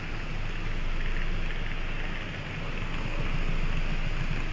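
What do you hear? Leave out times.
N-scale model train running along the track, heard from a camera car riding on it.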